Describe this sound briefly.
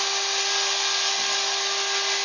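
Millright Power Route CNC router's spindle running at full speed, pretty loud: a steady whine over a high hiss that holds even throughout.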